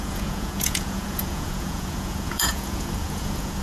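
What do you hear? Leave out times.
Metal spoon clinking and scraping against a glass bowl and a foil-lined baking dish while spooning cooked rice: scattered light taps.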